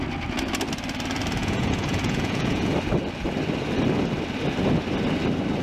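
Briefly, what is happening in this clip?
Small gasoline engine of a SnowDog tracked snow machine running steadily as it tows across grass.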